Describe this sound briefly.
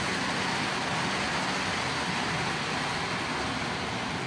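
Model train running around its track, a steady rolling whir of the motor and wheels on the metal rails.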